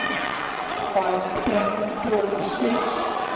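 Voices echoing in a large sports hall, with a single thud about one and a half seconds in. A loudspeaker announcement begins near the end.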